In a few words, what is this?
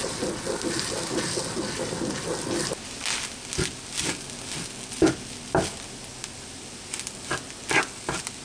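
frying food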